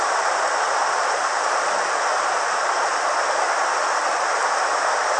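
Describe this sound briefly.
Mountain river current rushing steadily over riffles and rocks.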